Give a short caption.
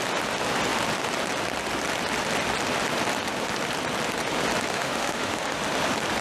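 Floodwater gushing from storm-drain outfalls onto the beach, a dense, steady rushing.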